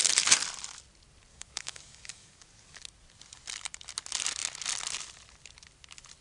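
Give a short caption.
Plastic packaging being handled and crumpled, crinkling irregularly.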